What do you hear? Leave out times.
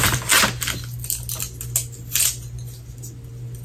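Irregular light clicks, taps and paper rustles from small sublimation dog tags and their paper sheets being handled and peeled on a worktable, over a steady low hum.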